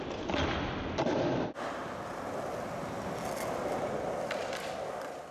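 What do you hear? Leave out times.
Skateboard wheels rolling on concrete, with repeated sharp clacks and thuds of the board popping and landing.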